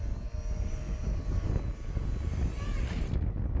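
FPV racing quadcopter's motors and propellers whining as it comes in low to land, under heavy wind rumble on the microphone. The high propeller hiss cuts off suddenly a little past three seconds in as the quad touches down and the motors stop.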